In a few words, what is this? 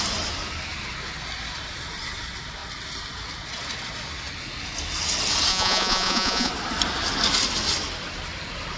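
wind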